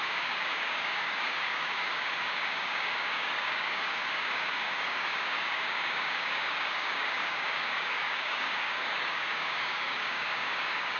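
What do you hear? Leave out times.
Heavy tropical rain pouring steadily, a dense, even hiss of downpour.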